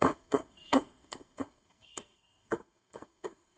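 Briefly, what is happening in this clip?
Writing on a board.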